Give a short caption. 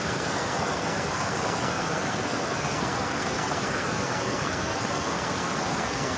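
Steady rush of a flowing creek mixed with rain falling, an even noise that does not change.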